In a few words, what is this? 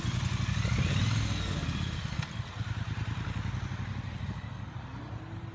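motorcycle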